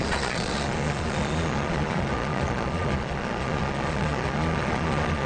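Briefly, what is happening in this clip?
ST43 diesel-electric locomotive heard from inside its cab: the 12-cylinder Sulzer diesel engine runs with a steady drone as the locomotive rolls along the track.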